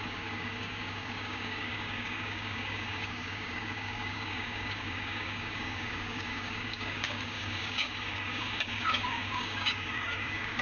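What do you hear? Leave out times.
Vegetables sizzling in a wok while a slotted metal spatula stirs and tosses them.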